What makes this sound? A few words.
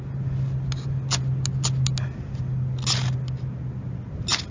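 ferro rod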